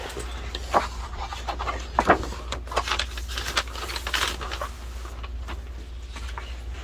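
Pages of a glossy photobook being turned by hand: soft rustles and light clicks of paper and a clear plastic overlay sheet. The handling is busiest from about a half to four seconds in, then dies down to faint rustling.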